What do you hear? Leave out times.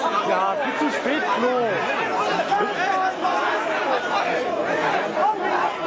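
A crowd of many voices talking and calling over one another at once, an excited babble with no single voice standing out.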